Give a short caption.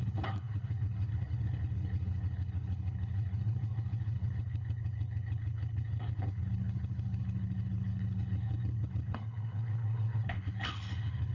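Kubota tractor's diesel engine running steadily, with several metal clanks from the Quicke loader's quick attacher.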